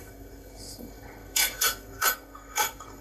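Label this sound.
jar lid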